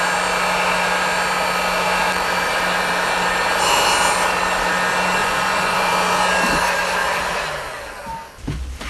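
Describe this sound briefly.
Electric heat gun switched on.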